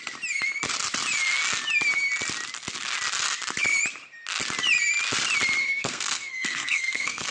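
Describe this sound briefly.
Fireworks display in a continuous finale: a dense run of bangs and crackling, with many short whistles falling in pitch one after another and a few longer falling whistles. There are brief lulls a few times.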